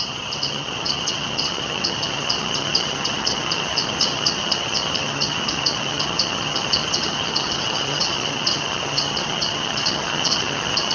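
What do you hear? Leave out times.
Nature ambience of chirping insects.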